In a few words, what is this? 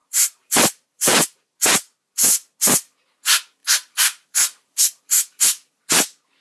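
compressed air can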